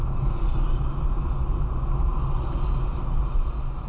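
A car's road and engine noise heard from inside the moving car: a steady, low, even sound with no sudden events.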